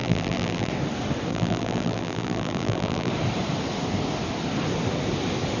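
A river in flash flood: fast, muddy floodwater rushing and churning past in a steady, loud torrent.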